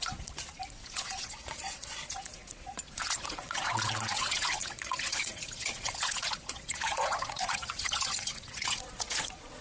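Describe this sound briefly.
Water splashing and sloshing in a steel bowl as hands wash and squeeze pieces of goat intestine, with irregular splashes throughout.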